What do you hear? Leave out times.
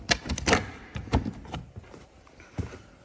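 Plastic scuttle panel at the base of a Mini's windscreen being worked loose and slid out by hand.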